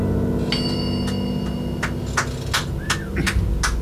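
The last chord of a jazz tune fading out on keyboard and upright bass, with a brief high ringing tone about a second in. In the last two seconds come a few sharp, irregular clicks about a third of a second apart.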